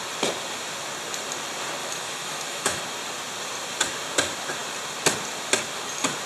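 Ice axe picks and crampon points striking the ice of a frozen waterfall as a climber goes up it: about eight sharp, irregularly spaced knocks over a steady hiss.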